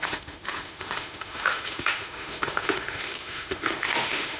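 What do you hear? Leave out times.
A tape-wrapped brown paper parcel being torn open by hand.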